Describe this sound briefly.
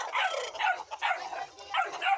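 Chickens clucking continuously.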